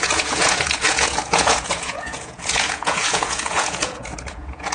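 Clear plastic packaging bag crinkling and rustling in irregular crackles as it is handled and pulled open by hand, easing off briefly near the end.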